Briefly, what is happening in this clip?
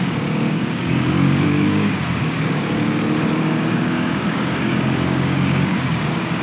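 Small vehicle engine running under way, its hum shifting up and down in pitch as it drives. The tank is almost out of gasoline, and the engine has just stalled.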